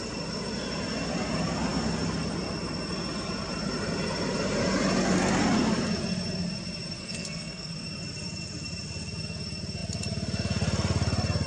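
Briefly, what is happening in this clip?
Motor traffic passing.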